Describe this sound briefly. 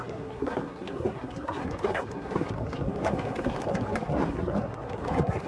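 Wind buffeting the microphone and water slapping against the hull of a small dinghy under way, with many sharp knocks.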